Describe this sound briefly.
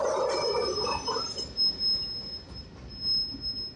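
Last cars of a BNSF freight train rolling past and fading away.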